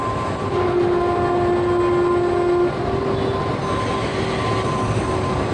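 Steady industrial noise of an automated car-body assembly line with welding robots: a dense mechanical din carrying several held whining tones, one low tone strongest for the first few seconds. The noise grows louder about a second in.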